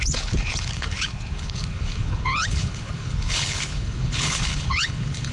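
Short, high animal chirps, each sweeping up in pitch, heard several times, with a few brief rustling bursts and a steady low hum underneath.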